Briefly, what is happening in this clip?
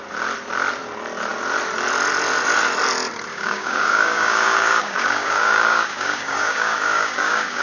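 Can-Am Outlander XXC 1000 ATV's V-twin engine revving under acceleration, its pitch rising and falling over and over as the rider speeds along.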